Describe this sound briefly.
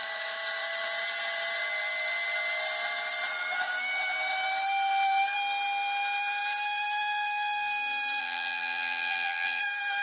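Small brushed DC hobby motor whining at high speed as it is overvolted, its pitch stepping up several times as the voltage is raised.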